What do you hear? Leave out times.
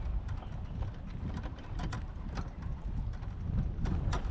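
Wind buffeting the microphone as a steady low rumble, with frequent small clicks and rattles throughout.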